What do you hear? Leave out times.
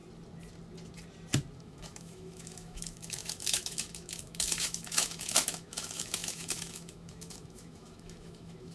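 Foil trading-card pack wrappers crinkling and tearing as the packs are opened by hand, in irregular bursts with a couple of sharper clicks.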